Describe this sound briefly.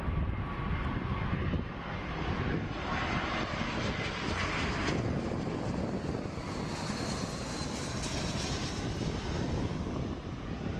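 Jet engines of an Airbus A320-200 (IAE V2500 turbofans) at approach power as the airliner flies in low on final approach.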